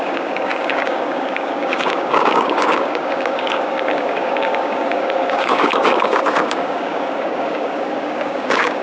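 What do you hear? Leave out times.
Gray squirrel eating birdseed at a feeder: irregular small clicks and crackles of seeds being cracked and shuffled, with a few louder clusters of clicks. A faint steady hum runs underneath.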